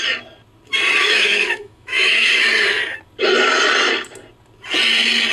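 Made-up Pterodactylus creature calls built from vulture noises: about five rasping calls in a row, each a second or less long with short gaps between.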